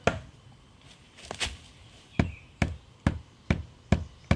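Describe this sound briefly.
Wood being chopped with a blade.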